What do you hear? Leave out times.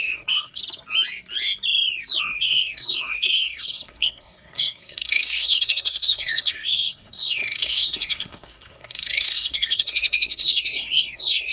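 Javan pied starlings (jalak suren) calling.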